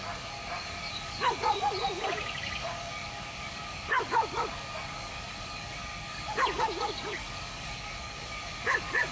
Strada Viilor, Curteni, Romania - Nightingale, dogs and hissing gas
Night singing of nightingale, barking dogs and hissing of the gas pipes in Curteni.